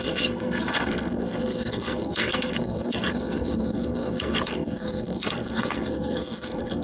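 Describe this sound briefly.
Hands handling a small leather strap and its fittings on a wooden tabletop.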